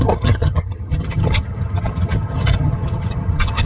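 Light clicks and knocks of an aftermarket intake's airbox panels and small bolts being handled and fitted together, the busiest in the first second, over a low rumble.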